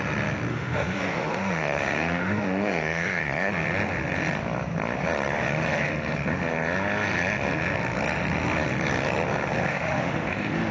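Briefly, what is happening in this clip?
Several motocross bikes' engines revving hard through a dirt corner. Their overlapping pitches rise and fall as the riders roll off and get back on the throttle.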